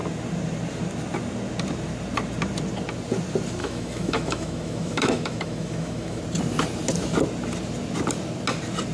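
Plastic tool-holder segment of a CNC tool-changer carousel being pushed and worked by hand into the carousel's interlocks: scattered clicks and knocks, the sharpest about five seconds in and again near eight. A steady low hum runs underneath.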